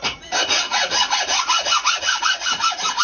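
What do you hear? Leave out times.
Hacksaw cutting a metal piece clamped in a bench vise: fast, even back-and-forth strokes with a faint steady high ring over them.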